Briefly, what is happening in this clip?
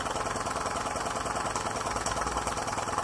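Graham Industries VR1A double-acting model steam engine running steadily on live steam with a fast, even beat, belt-driving a Baker fan that puts a good load on it.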